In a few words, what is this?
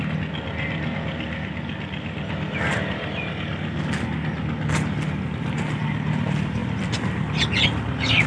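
bird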